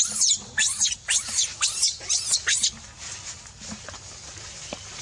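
Baby macaque screaming: a rapid run of about eight shrill, high-pitched cries in under three seconds, which then stops, leaving only faint scuffling with a few small clicks.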